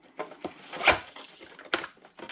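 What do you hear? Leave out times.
Handling noise from 3D-printed plastic wing parts being glued and fitted together: irregular knocks, taps and rustles of hard plastic on cardboard.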